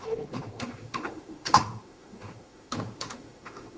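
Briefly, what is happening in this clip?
Computer keyboard typing: faint, irregular key clicks.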